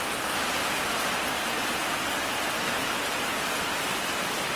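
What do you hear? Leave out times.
Rain falling steadily, an even hiss with no let-up.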